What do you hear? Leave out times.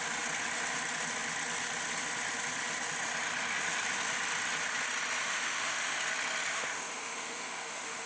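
CNC-converted Logan 12-inch lathe turning a pulley blank, its carbide insert cutting metal with a steady whine.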